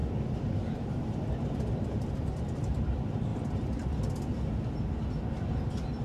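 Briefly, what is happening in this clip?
Passenger train running at speed, heard from inside the carriage: a steady rumble of wheels on rails.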